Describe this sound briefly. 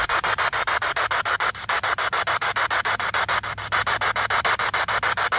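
Spirit box sweeping through radio stations.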